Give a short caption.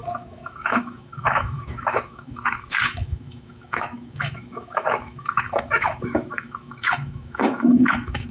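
Close-miked wet chewing and mouth smacking of saucy pork curry, eaten by hand: a steady run of irregular soft clicks and squelches with brief pauses.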